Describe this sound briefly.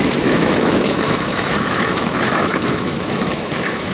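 OO-gauge model freight wagons rolling along model railway track.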